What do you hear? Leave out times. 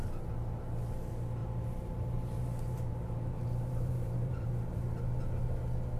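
Coach bus engine drone and road noise heard from inside the passenger cabin while the bus is moving: a steady low hum with faint higher engine tones.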